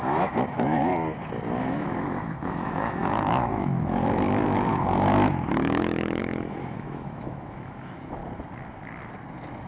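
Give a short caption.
Dirt bike engines revving hard and easing off over and over as bikes ride an off-road course.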